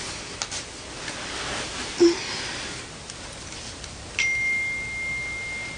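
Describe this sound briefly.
A few soft handling clicks and rustles.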